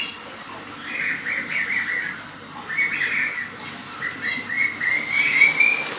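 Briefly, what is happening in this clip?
Small pet birds chirping.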